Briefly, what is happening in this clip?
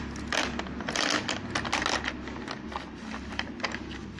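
Slate pencils and their cardboard boxes being handled on a plastic tray.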